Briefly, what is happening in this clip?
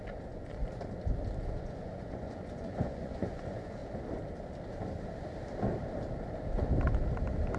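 Typhoon-force wind gusting and howling through trees, buffeting the microphone, with scattered sharp knocks and rattles.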